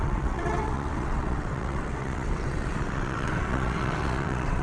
Soundscapes > Urban
Giao Thông Trước Cổng Khu Công Nhiêp Bình Hòa - Trafic sound - 2026.01.11 08:19
Trafic sound front of Khu Công Nghiệp Bình Hòa. Record use iPhone 7 Plus smart phone 2026.01.11 08:19.